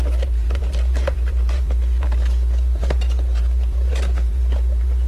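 Rustling, crinkling and light tapping of a red cardboard-and-plastic cake box being handled and opened, with a sharper tap about three seconds in. A steady low electrical hum runs underneath.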